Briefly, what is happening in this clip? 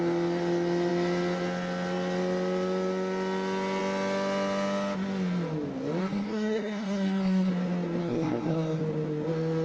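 Race car engine heard from inside the cockpit, pulling hard and climbing steadily in pitch.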